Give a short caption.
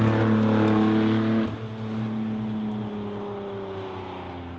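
Porsche 911 Turbo's twin-turbocharged flat-six driven hard past the roadside several times over. Its revs climb and drop through gear changes, and the pitch falls as the car goes by.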